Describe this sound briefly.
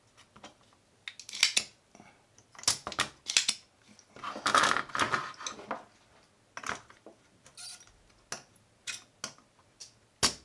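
Spring-loaded desoldering pump (solder sucker) being cocked and fired again and again at the solder joints of an audio jack.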